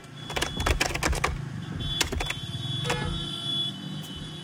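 Typing on a computer keyboard: bursts of quick key clicks, busiest about half a second in, over a low steady hum.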